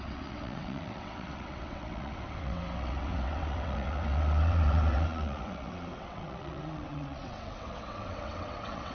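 Garbage truck pulling up to the curb, its engine growing louder to a peak about four seconds in and then easing off. A short hiss of air brakes follows about seven seconds in.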